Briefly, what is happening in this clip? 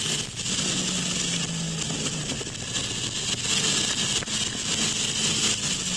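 Motorcycle engine running under changing throttle, its pitch rising and falling again and again, with heavy wind noise rushing over the microphone at road speed.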